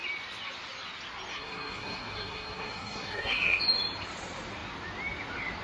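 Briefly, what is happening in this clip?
Evening birdsong from songbirds in the trees: scattered chirps and short whistled phrases over a faint steady hiss.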